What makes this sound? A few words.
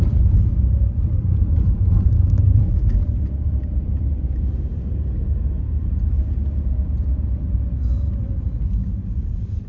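car; sea waves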